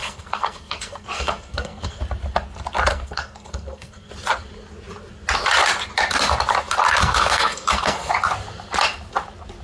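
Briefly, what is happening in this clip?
A Cane Corso noses and paws at a plastic Nina Ottosson Dog Brick treat puzzle, making irregular clacks and knocks of plastic lids and covers, with the dog panting.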